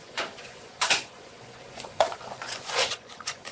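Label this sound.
handling noise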